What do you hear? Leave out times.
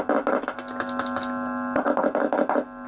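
A metal screwdriver tapped rapidly on a newly fitted Fender Pure Vintage '55 Jazzmaster pickup, heard as quick pitched clicks through the amplifier over a steady hum. It is a tap test to check that the pickup is wired and working.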